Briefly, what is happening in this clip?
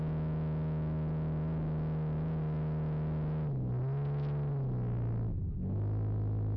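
1993 Ford Ranger's 3.0-litre V6 with automatic transmission, heard loud from inside the cab, working at full throttle up a steep hill.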